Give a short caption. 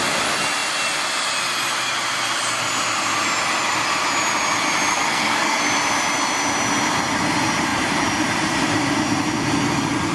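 Boeing 737 business jet on final approach with gear down, its twin jet engines making a steady rushing noise with a high whine.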